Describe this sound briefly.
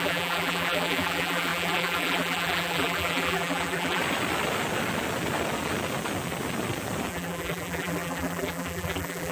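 Compressed air hissing out of a goods wagon's air brake gear.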